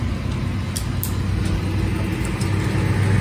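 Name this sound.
engine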